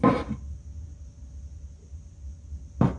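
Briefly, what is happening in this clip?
A faint click.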